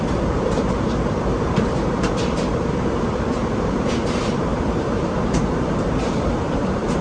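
Steady rushing cabin noise of an Airbus A380 airliner in flight, with several short, light rustles from a paper menu being handled.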